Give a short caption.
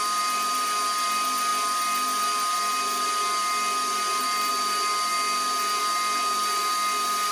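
Table saw running at a steady pitch while a wooden blank, turned on a threaded rod in a bearing jig, is shaved round over the blade.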